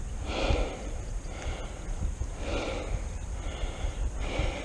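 A person's breaths close to the microphone, one about every two seconds, over a steady low rumble.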